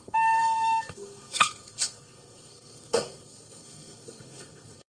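Hamsters scrabbling in wood shavings inside a plastic cage: scattered rustles and light clicks, with a short, steady, high tone near the start. The sound cuts off sharply near the end.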